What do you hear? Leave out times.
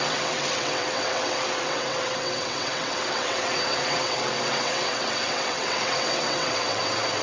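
Steady mechanical whir with a constant hum and a faint high tone, unchanged in level throughout.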